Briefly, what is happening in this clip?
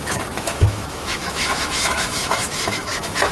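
Small ink applicator rubbed along the edges of a card journal cover, a faint scratchy rubbing, with a few light knocks as the card and tool are handled.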